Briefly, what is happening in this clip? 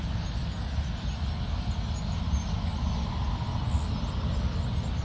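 Road traffic.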